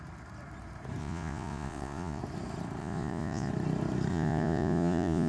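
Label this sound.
engine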